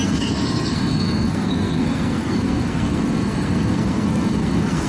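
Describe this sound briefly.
A steady low rumble of distant traffic.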